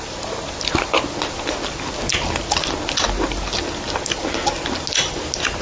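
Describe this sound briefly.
Close-miked chewing and lip-smacking of a person eating semolina fufu and okra soup by hand.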